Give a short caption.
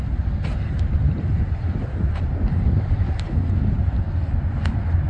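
Steady low outdoor rumble that flutters in level, with scattered light clicks over it.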